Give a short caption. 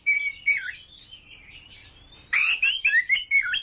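Male Oriental magpie-robin singing loudly.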